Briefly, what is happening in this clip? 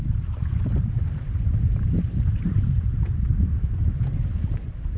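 Wind buffeting the microphone in a low, fluctuating rumble, with water slapping against the hull of a small open boat.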